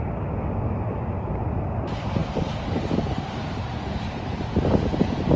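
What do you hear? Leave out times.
Freight train of covered hopper cars rolling slowly past: a steady low rumble of steel wheels on the rails.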